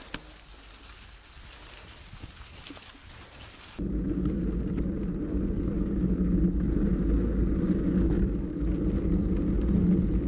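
Mountain bike rolling along a leafy dirt trail with a few light clicks. About three and a half seconds in, the sound turns abruptly loud: a dense low rumble with a steady hum from the tyres running over wooden boardwalk slats, picked up close to the front wheel.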